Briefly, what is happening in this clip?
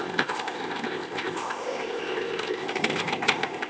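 Drip filter coffee maker: a few short clicks and knocks as the lid is shut and the machine switched on.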